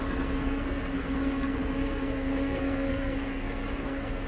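Diesel bus engine idling steadily, a constant low hum and rumble.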